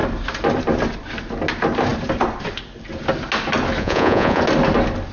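A plastic lower trim piece being pushed and worked onto the edge of an aluminum radiator, its tabs hooked through notches: a run of small clicks and knocks of plastic on metal, with a longer scraping stretch near the end.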